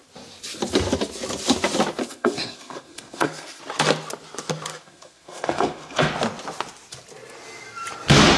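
Handling noise as a frozen charging station and its coiled cable are lifted out of a chest freezer and hung on a wall mount: a string of irregular knocks, clunks and rustles, loudest about six seconds in.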